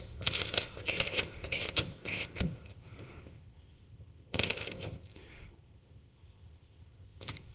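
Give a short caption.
Socket ratchet wrench with a hex bit clicking as it drives the screws of a metal mounting flange.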